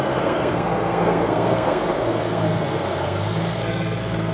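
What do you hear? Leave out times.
Volvo L70G wheel loader's six-cylinder diesel engine working through a loading cycle, revving up and down repeatedly as it drives, lifts and reverses.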